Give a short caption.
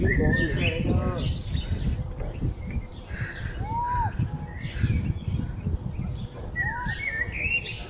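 Wild birds chirping and calling.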